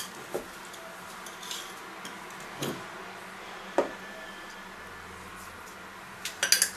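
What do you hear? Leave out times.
Scattered clinks and knocks of spoons against stainless-steel mixing bowls and other kitchen utensils.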